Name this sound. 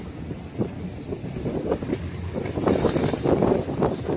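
wind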